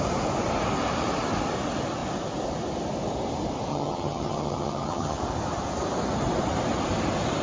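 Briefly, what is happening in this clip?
Waves breaking and washing up a sandy beach: a continuous rushing of surf that swells and eases as each wave comes in.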